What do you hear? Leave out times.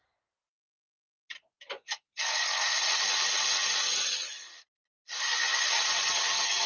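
Cordless power tool spinning bolts out at the alternator.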